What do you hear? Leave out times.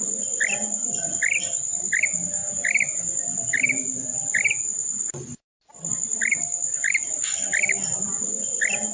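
Female common quail calling.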